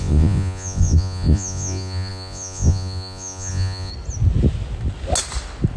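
A golf driver striking the ball on a tee shot: one sharp crack about five seconds in. Before it, a small bird sings a repeated series of high, quick down-slurred notes.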